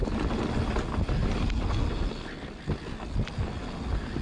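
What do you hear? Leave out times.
Mountain bike descending a dirt trail at speed.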